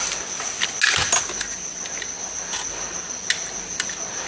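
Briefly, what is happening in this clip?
Scattered clicks, taps and short rustles as an air conditioner control board and its wiring are handled and moved about.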